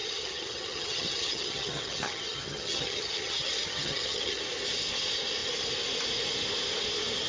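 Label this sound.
steam locomotive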